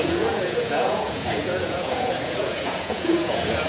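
Electric GT12 1/12-scale RC pan cars racing, with a steady high-pitched whine from their motors and drivetrains, under faint background voices.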